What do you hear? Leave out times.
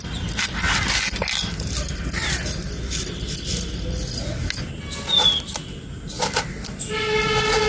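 A curved sickle-like blade (dānti) cutting and peeling a hard white ash gourd: a run of sharp crunchy clicks and scrapes.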